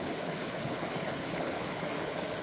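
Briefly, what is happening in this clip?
Shallow rocky stream running steadily, an even rush of water over stones.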